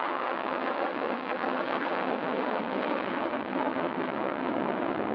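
Three Panavia Tornado GR4 jets passing in formation, the twin RB199 turbofans of each giving a loud, steady rush of jet noise.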